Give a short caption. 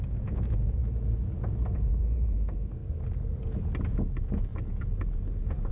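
Car cabin noise while driving over a rough, broken asphalt road: a steady low rumble of engine and tyres with frequent small clicks and knocks.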